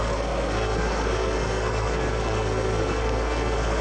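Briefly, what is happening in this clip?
Small fibreglass boat rocking on open water, with irregular splashing, knocks and clicks against the hull.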